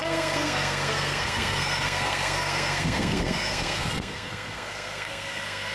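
Tractor engine running steadily as it drives away, dropping off sharply about three and a half seconds in.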